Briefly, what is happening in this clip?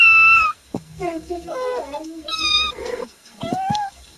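Kittens mewing.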